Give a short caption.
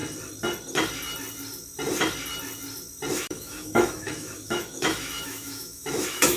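Fried chicken pieces dropped from a wire mesh basket into a nonstick frying pan, with sharp knocks of the basket against the pan.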